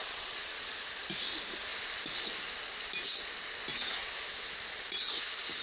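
Chicken pieces sizzling in a black kadai as they are bhuna-fried in spices, with a steady frying hiss. A perforated metal ladle stirs them, scraping and knocking against the pan about once a second.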